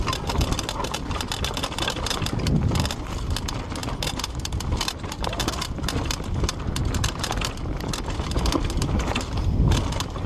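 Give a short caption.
Mountain bike riding fast down a dirt forest trail: tyres rumbling over the ground, with a steady clatter of rattles and knocks from the bike over bumps and wind buffeting the microphone.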